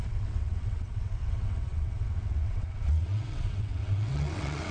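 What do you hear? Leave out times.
1988 Ford Mustang GT's 302 (5.0 L) small-block V8 idling with a deep, steady exhaust note through Mac Pro dump mufflers.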